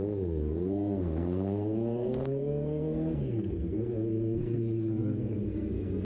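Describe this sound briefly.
Honda CBR650R motorcycle's inline-four engine under way, heard from the rider's position. The pitch climbs as the bike accelerates.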